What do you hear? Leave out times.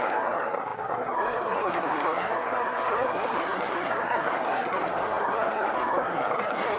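Steady rush of wind buffeting the microphone of a camera mounted on a radio-controlled model aircraft in flight, swelling briefly a few times.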